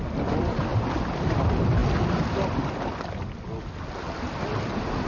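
Wind buffeting the microphone over waves washing against a rocky sea shore: a steady rushing noise that swells about one and a half seconds in and eases a little later.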